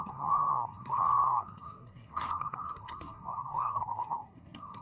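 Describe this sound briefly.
Zebra dove (perkutut) cooing.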